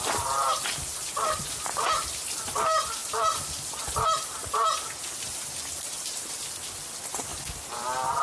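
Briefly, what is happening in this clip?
Geese honking.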